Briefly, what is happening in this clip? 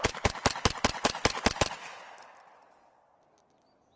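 Rapid fire from a JP Enterprises GMR-15 9mm pistol-caliber carbine: a single shot.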